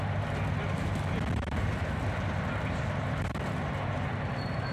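Leyland double-decker bus engine running steadily as the bus drives along, heard from inside the bus as a deep, even drone.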